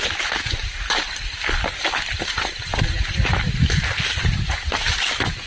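Footsteps walking along a rough forest trail, about two steps a second, with a low rumble on the phone's microphone.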